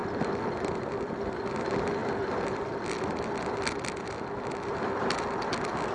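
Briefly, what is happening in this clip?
Wind and road noise from a camera mounted on a moving bicycle. A steady hum runs under frequent small clicks and rattles as it rolls over the pavement.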